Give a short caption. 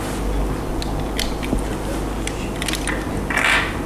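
Small plastic Diaclone toy parts being handled on a hard tabletop: scattered light clicks and taps.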